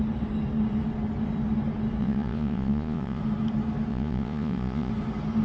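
Steady low outdoor rumble with a constant hum. A tram approaches along the track in the distance, and its faint rolling noise starts to rise in the second half.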